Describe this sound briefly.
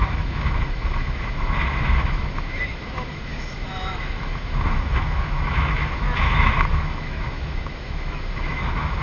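Wind rumbling on the microphone outdoors, rising and falling, with faint distant voices now and then.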